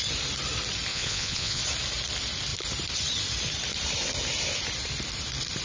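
Meat sizzling as it fries, a steady high hiss broken by scattered sharp pops and crackles of spitting fat.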